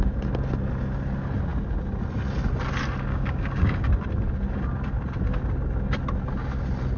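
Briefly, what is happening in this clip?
Car engine and tyres drone steadily at low road speed, heard from inside the car.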